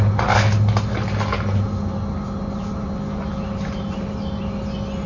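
Outdoor ambience: a steady low mechanical hum, with a deeper drone swelling over the first two seconds, and a few faint bird chirps.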